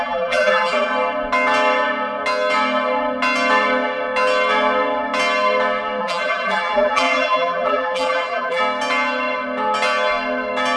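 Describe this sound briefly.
Peal of swinging church bells heard close up in the bell tower.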